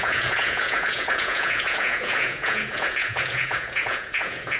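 An audience applauding: many hands clapping together, loud at first and dying away near the end.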